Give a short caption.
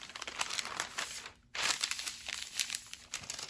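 Kraft paper bag being folded and creased by hand.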